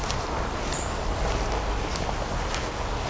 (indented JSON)
{
  "title": "Berlin Buch, Pankeplatz - walking direction S-Bahn station",
  "date": "2021-09-05 19:50:00",
  "description": "Berlin Buch, Pankeplatz, bridge over almost silent river Panke, walking direction S-Bahn station on a Sunday evening in early September\n(Sony PCM D50, Primo EM272)",
  "latitude": "52.63",
  "longitude": "13.49",
  "altitude": "52",
  "timezone": "Europe/Berlin"
}